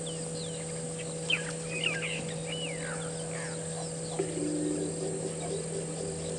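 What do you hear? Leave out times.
Outdoor bush ambience.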